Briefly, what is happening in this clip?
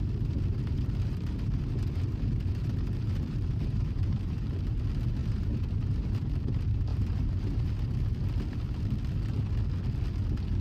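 Steady rumble and hiss of a car driving through rain on a wet road, with no separate events standing out.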